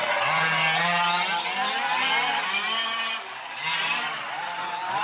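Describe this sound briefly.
Several 1:5-scale petrol RC cars' small two-stroke engines racing, revving up and down in overlapping rising and falling whines as they accelerate and brake around the track.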